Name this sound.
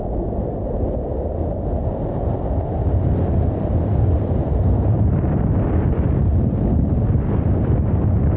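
wind noise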